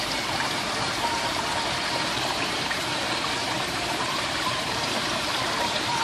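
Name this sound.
running water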